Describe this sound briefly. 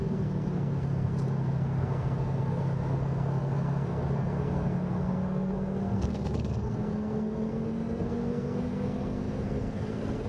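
Car engine and road noise heard from inside the cabin while driving at speed.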